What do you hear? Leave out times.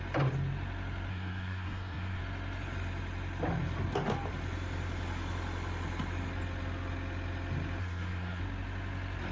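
JCB 3CX backhoe loader's diesel engine running steadily while the backhoe arm is worked on the hydraulics.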